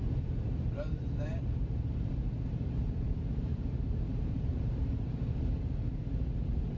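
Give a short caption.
Steady low road and engine rumble inside the cabin of a moving car, with a few faint short sounds over it.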